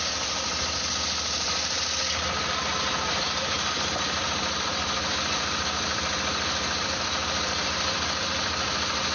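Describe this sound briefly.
Circular saw bench driven by a stationary diesel engine, the engine running steadily while the blade rips a log lengthwise.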